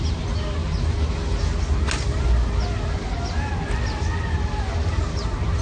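A golf club strikes the ball once with a sharp click about two seconds in. Birds chirp and call throughout over a low, steady rumble.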